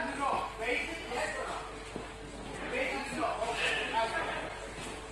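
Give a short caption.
People talking, voices coming and going in bursts, over a faint steady hum.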